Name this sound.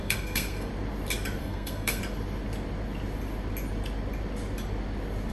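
cutlery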